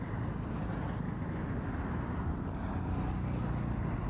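Loud, steady noise of motor traffic, cars and trucks, passing close by on a busy road.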